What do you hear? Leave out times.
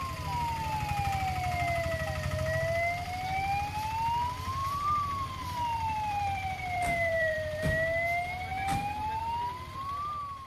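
Emergency vehicle siren over a heavy diesel engine rumble.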